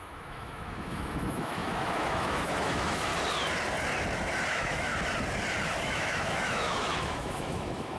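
A passenger train passing, its noise building over the first couple of seconds and then holding. Through the middle runs a series of high squeals, each sliding down in pitch.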